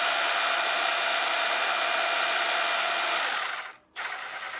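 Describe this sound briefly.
Brushless 18V cordless SDS-Plus rotary hammer running with a 1/4-inch hex-shank drill bit in an SDS-Plus bit adapter, which lets the bit wobble a little: a steady motor whine.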